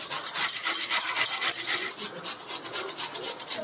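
Raw beetroot being grated on a metal hand grater: a rasping scrape repeated in quick, even strokes, about four a second, that stops abruptly near the end.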